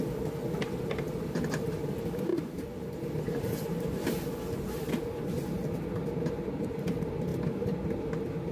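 A wooden spoon stirs chicken in a stainless-steel pot, with scattered light knocks and scrapes against the pot, over a steady machine hum.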